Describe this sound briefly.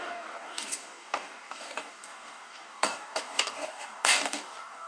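Steel wire-mesh element of a Land Rover Series oil bath air filter being fitted into its oil-filled steel bowl: metal rubbing and scraping.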